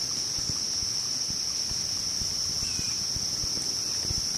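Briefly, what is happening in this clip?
Steady high-pitched insect chorus.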